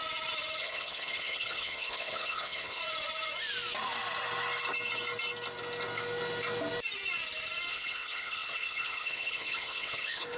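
Angle grinder with a flap wheel grinding paint off a steel plate down to bare metal, ready for welding. It grinds in two bouts: it stops about three and a half seconds in, then starts grinding again about three seconds later and stops near the end.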